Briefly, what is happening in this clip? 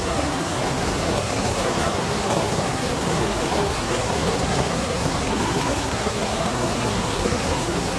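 Small river flowing, water trickling over rocks in a steady, even rush.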